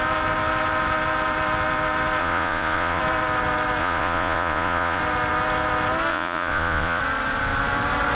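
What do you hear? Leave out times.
Radio-controlled model aircraft's motor and propeller running steadily in flight, heard from an onboard camera with wind rumble on the microphone.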